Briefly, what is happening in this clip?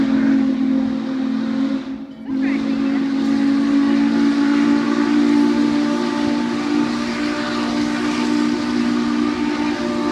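Norfolk & Western 611, a class J 4-8-4 steam locomotive, blowing its whistle: a short blast.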